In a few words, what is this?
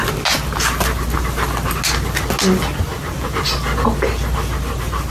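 dog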